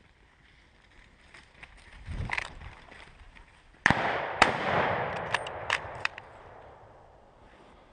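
Hunting rifle shots at a running wild boar: a first shot about three and a half seconds in, echoing through the woods, and a second, louder one about half a second later. A few sharper, fainter cracks follow while the echo dies away.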